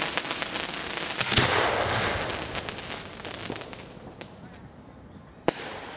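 Fireworks going off at close range: a dense, rapid crackling of pops with a loud bang about one and a half seconds in. The crackling fades through the middle, and another sharp bang comes near the end.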